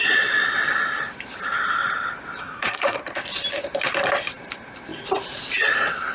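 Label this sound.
breathing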